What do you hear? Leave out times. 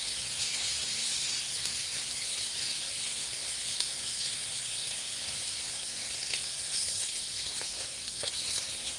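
Thin pork slices sizzling on a hot electric grill plate: a steady frying hiss.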